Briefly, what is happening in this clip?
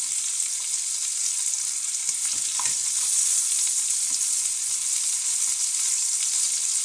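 Sliced calabresa sausage sizzling in hot oil in an aluminium frying pan, with a couple of clinks of a fork against the pan as the slices are turned.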